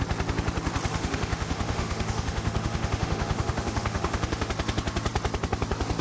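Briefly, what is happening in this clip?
Helicopter in flight.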